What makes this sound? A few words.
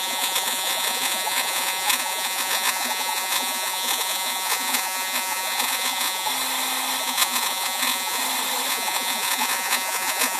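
hair dryer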